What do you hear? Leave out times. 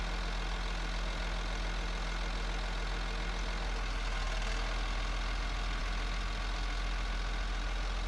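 Caterpillar D5N bulldozer's six-cylinder diesel engine idling steadily just after start-up, warming the oil before an oil change.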